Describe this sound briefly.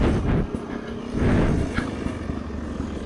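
Two-stroke enduro dirt bike engine running under riding load on a rough trail, its note rising and falling with the throttle, with knocks and rattles from the bike over bumps.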